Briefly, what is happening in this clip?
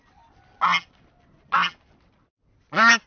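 Domestic geese honking.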